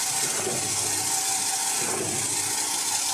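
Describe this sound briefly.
Band-saw paper roll cutting machine running.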